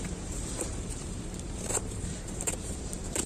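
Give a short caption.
Knife peeling an eggplant over a wooden cutting board.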